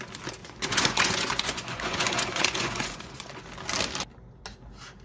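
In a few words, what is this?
spoon and pot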